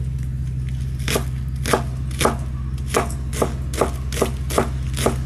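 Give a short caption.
A kitchen knife chopping a Japanese long green onion (negi) into small rounds on a wooden cutting board.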